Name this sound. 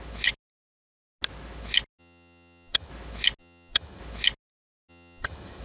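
computer mouse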